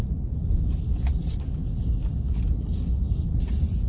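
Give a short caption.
Steady low rumble of a car driving, heard from inside the cabin: engine and tyre noise on the road, with a few faint light ticks.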